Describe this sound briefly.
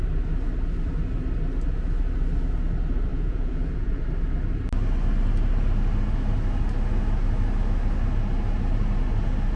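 Steady car-interior noise: the engine running with air blowing from the dashboard vents.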